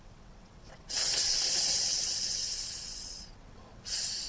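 A man blowing out smoke after a drag, one long hissing breath out that fades over about two seconds, then a shorter puff near the end.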